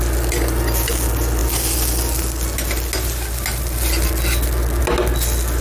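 Food sizzling in a frying pan, with a utensil stirring and knocking against the pan in several sharp clicks.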